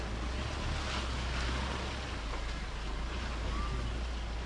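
A vehicle driving: a steady low rumble with road and wind noise.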